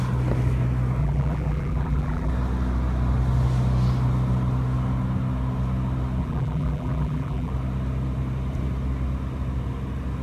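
Vehicle engine running steadily nearby, a constant low hum with road noise around it.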